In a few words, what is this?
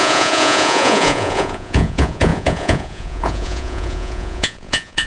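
coffee grinder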